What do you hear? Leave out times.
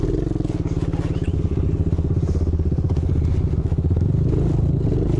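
Dirt bike engine running steadily under the rider while riding over a dirt track, with wind noise on the microphone.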